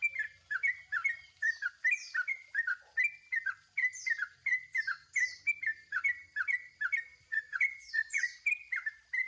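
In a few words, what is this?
bulbul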